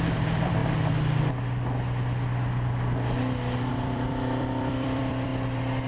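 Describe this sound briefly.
Heads-and-cam Dodge Viper V10 heard from inside the car, pulling hard at full throttle with the note rising through each gear and dropping back at several quick upshifts.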